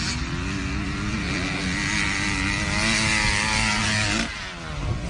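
Dirt bike engine held on the throttle, its pitch climbing a little and then holding steady. The throttle is let off about four seconds in, and the engine revs up again near the end.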